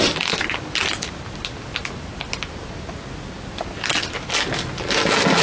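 Thin clear plastic bags around sunglasses crinkling as they are handled, in short crackly bursts over the first second or so and again from about four seconds in, with a few light ticks and a brief lull between.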